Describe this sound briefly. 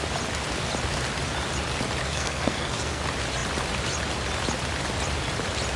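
Heavy rain falling steadily on leaves.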